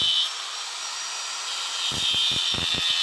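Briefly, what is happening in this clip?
Small electric angle grinder running continuously while its disc carves into a teak walking stick.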